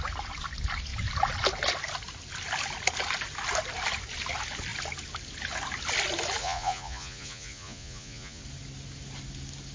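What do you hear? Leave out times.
Creek water splashing and trickling as vegetables are rinsed by hand in a woven basket dipped in the stream.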